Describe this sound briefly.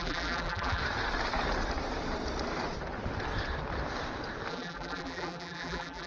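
Wind buffeting the action camera's microphone and a mountain bike's tyres rolling over a dirt trail during a fast descent, a steady rush that surges and dips unevenly.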